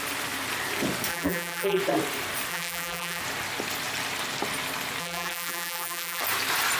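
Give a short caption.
Food sizzling as it fries in a clay pot on a gas stove.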